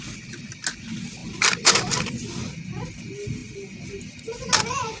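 A few short sharp clicks and knocks, spread out over a steady background hiss. Faint wavering pitched sounds come in near the end.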